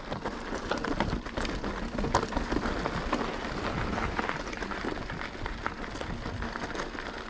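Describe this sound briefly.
Mountain bike rolling over rough ground: a continuous rattling crunch with many sharp clicks and knocks, starting abruptly.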